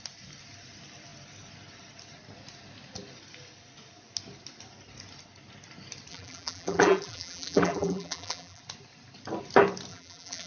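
Shallow oil in a non-stick frying pan sizzling faintly, with small crackles, as rolls of chapati dough are set into it. Several louder bursts come in the second half.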